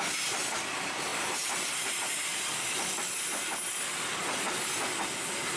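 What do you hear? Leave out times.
Freight train wagons rolling past close by, a steady loud rumble with wheels clattering rhythmically over rail joints and occasional high-pitched wheel squeal.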